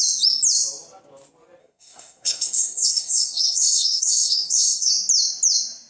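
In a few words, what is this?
songbird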